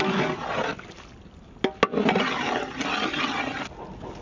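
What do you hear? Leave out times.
A metal ladle stirring thick prawn curry in a large metal pot.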